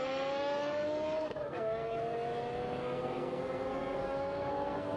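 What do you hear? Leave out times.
BMW M5 V10 through an Eisenmann race exhaust, rumbling at idle.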